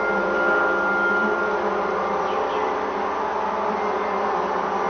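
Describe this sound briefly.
Honeybee swarm buzzing.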